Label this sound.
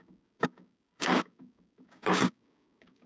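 chisel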